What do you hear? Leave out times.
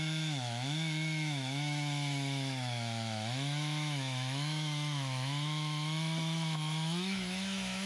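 Gas chainsaw revving up and cutting hard maple.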